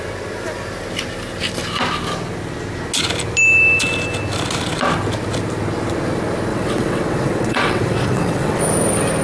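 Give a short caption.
Sharp clinks and knocks of chopsticks against a metal serving tray as a noodle papaya salad is mixed and lifted, about five separate strikes.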